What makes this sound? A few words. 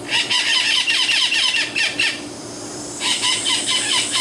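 parrot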